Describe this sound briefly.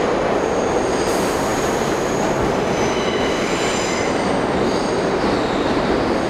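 Bombardier R62A subway train pulling out of an underground station: high wheel squeal and a brief hiss early on.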